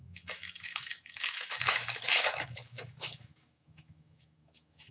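Plastic wrapper of a hockey card pack crinkling and tearing as the pack is ripped open, for about three seconds, then a few faint clicks.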